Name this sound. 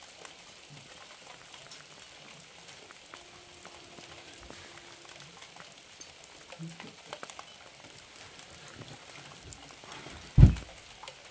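rain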